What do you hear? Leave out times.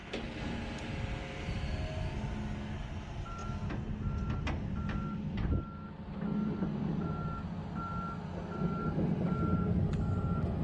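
Hydraulic excavator's diesel engine running steadily under load.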